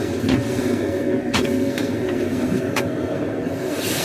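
Boat engine droning steadily, heard inside the aluminium boat's cabin, with a few sharp clicks over it.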